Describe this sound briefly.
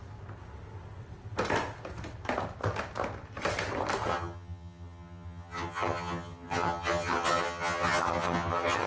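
A Bengal kitten's paws and claws clattering and scratching on a cardboard scratcher with a plastic ring track, in irregular bursts of clicks and rasps.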